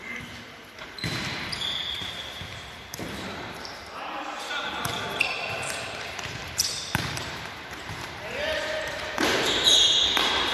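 Futsal ball struck by several sharp kicks, with shoes squeaking on the sports-hall floor and players calling out, all echoing in a large hall.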